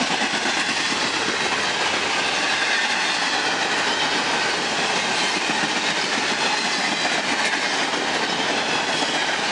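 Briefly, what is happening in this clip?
Empty double-stack intermodal well cars rolling past at speed: a steady rush of steel wheels on rail.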